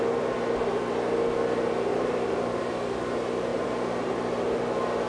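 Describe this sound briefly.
Shortwave radio static from an RF NOMAD Eurorack shortwave receiver module tuned to no station: a steady hiss, band-pass filtered into the midrange, passed through an echo and a spring reverb, with faint steady tones underneath.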